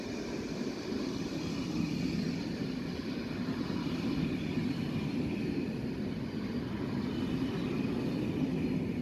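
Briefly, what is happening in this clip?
NMBS push-pull passenger train rolling slowly past along the platform.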